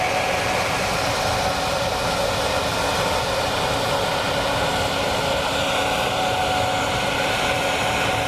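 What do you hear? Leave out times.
Gleaner S96 combine running steadily under load while harvesting soybeans: an even mechanical drone with several steady whining tones held through.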